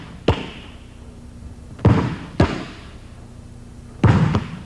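A basketball thrown hard back and forth through spread legs, bouncing on a hardwood gym floor and slapping into the hands: sharp impacts in pairs about half a second apart, repeating every two seconds or so, each with a short ringing echo.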